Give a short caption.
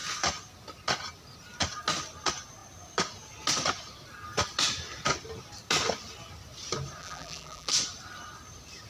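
Long-handled hoe chopping into and scraping the soil.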